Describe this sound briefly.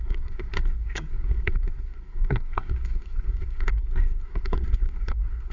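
Mountain bike rolling fast down a rocky dirt trail, heard from a helmet mount: a heavy low rumble of wind buffeting and vibration on the microphone, with a near-constant clatter of the bike rattling over rocks and roots.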